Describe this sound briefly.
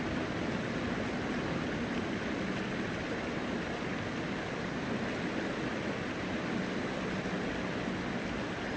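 Steady rushing of a shallow stream running over rocks and stepping stones, mixed with the low hum of city traffic.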